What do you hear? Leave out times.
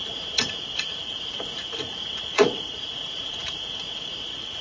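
OTC cable-type flexible hose clamp pliers being squeezed at the handle: a few light clicks.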